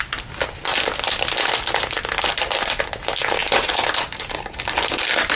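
A foil blind-bag packet crinkling as it is handled and opened, with a dense crackle and one sharp click about three and a half seconds in.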